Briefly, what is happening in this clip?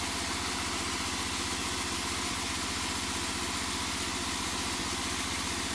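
Large band saw running steadily as teak boards are fed through its blade and ripped lengthwise.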